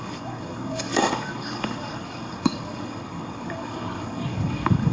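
Tennis ball impacts on an outdoor court: one sharp, loud pock about a second in, then two lighter taps. A low rumble rises near the end.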